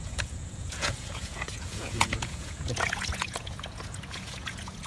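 Skinned trigger fish being rubbed and turned by hand in a plastic basin of water: sloshing and splashing, with scattered small clicks and taps.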